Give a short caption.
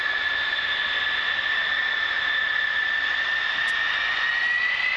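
Several F-111 jets' TF30 turbofan engines running at the runway end with a steady high whine.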